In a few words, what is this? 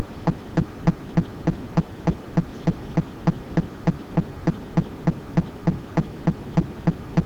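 ticking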